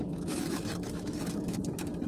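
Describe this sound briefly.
Paper takeout packaging rustling in irregular bursts, with small clicks and knocks as it is handled.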